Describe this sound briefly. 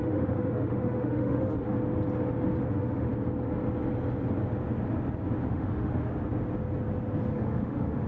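Road and engine noise inside the cabin of a vehicle cruising at highway speed while towing a car trailer.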